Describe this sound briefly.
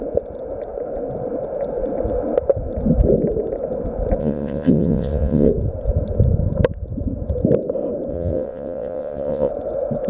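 Muffled underwater sound of water moving around a submerged camera: steady churning and gurgling with a constant low hum.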